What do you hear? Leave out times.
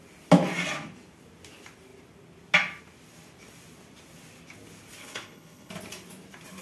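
An electrostatic duster on a broomstick knocking against the top of a wooden cabinet as it is swept along.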